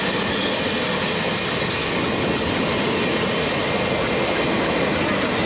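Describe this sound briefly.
A General Electric E42C electric locomotive passing close by.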